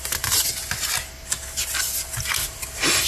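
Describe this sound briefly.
Tarot and oracle cards handled by hand: cards slid off their decks and laid down on the table, a string of soft rustles, slides and light taps.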